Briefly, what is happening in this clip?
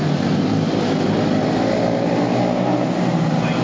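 Several junior stock quarter midget race cars with small Deco engines running at racing speed around a dirt oval, their engine notes shifting up and down in pitch as they lap past.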